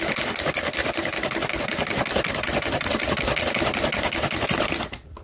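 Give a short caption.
A plastic water bottle of liquid being shaken hard by hand, its contents sloshing and slapping in a rapid, even rhythm; this dissolves mitragynine powder with citric acid in the water.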